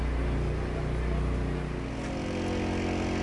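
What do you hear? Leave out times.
A steady low engine hum.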